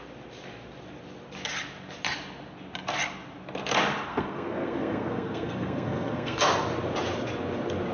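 A door latch clicking and the door knocking several times as it is opened and swings shut. About halfway in a steady low machine hum sets in, with one sharp knock, the loudest sound, about two-thirds of the way through.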